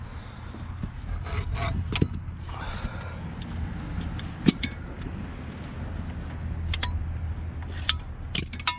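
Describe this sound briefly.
Steel tools clinking and knocking as a breaker bar with a pipe extension and a socket extension work a Honda D16 engine's pulley bolt loose.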